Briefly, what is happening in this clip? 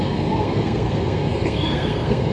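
Heavy diesel truck engine running steadily at a crawl while hauling an oversize load.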